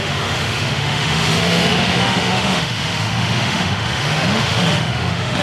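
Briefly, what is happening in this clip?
Several full-size demolition derby cars' engines revving hard as the cars drive and ram one another.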